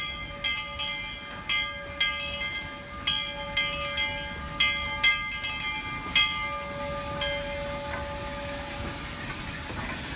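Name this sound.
locomotive bell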